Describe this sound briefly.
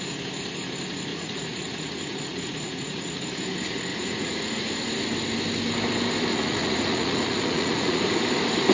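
A KiHa 32 single-car diesel railcar passing.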